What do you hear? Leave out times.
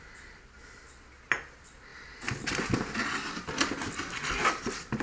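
Small cardboard medicine boxes, glass vials and packets clicking, knocking and rustling as a hand rummages through a cardboard carton.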